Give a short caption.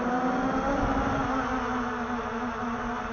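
Walkera TALI H500 hexacopter's electric motors and propellers whining, as picked up by its onboard camera.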